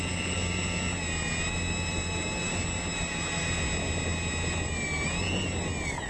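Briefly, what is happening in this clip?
Avios Zazzy RC plane's electric motor and propeller running right next to the onboard camera: a steady whine over a low hum.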